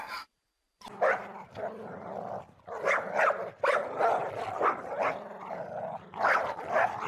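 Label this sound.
puppy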